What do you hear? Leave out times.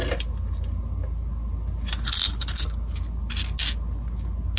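Small wet stones clicking and clattering against each other and a plastic canister.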